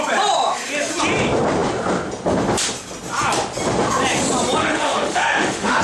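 Wrestlers' bodies and feet thudding on a wrestling ring, with a few sharp impacts, over shouting and chatter from a small crowd.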